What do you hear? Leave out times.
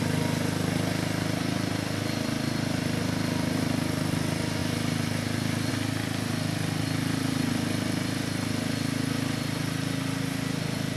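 Small engine of a motorized turf-laying carrier running steadily as it unrolls turf, its pitch wavering slightly and slowly fading as it moves away.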